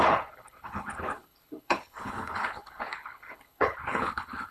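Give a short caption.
Irregular hand-work sounds.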